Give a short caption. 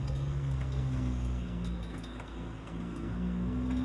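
Honda Civic EK9 Type R's B16B four-cylinder engine and exhaust as the car rolls at low speed.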